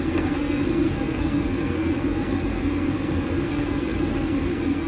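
Chopped garlic frying in hot oil in a metal pan: a steady sizzle.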